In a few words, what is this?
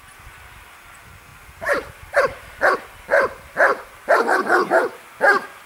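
dog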